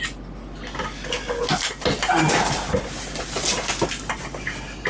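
A large cardboard box being handled and shifted: irregular rustling, scraping and clicks, with two dull thumps about one and a half and two and a half seconds in.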